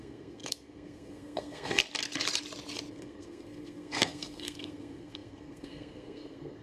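Small plastic zip-lock parts bags crinkling and tapping as they are handled and set down on a mat. The sounds come as short scattered rustles and clicks, a cluster about one and a half to two and a half seconds in and single ones near the middle and end, over a faint steady hum.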